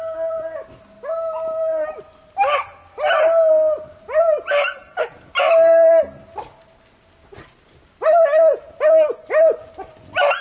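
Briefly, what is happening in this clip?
Beagles baying on a rabbit's track: a run of drawn-out, ringing bawls one after another.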